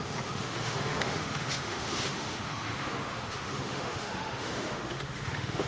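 Steady low hum under an even outdoor background hiss, with no clear animal calls standing out.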